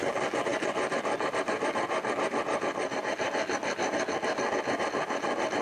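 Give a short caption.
Hand wire brush scrubbing the metal diaphragm top cap of a motorcycle carburettor clean, in rapid, even back-and-forth strokes.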